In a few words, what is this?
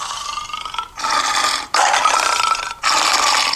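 lion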